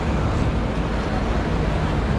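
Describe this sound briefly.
City street traffic: a steady rumble of car engines and tyres.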